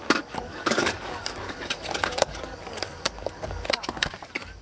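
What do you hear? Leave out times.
Plastic takeout food tray being handled, crackling with irregular sharp clicks.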